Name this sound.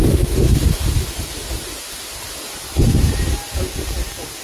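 wind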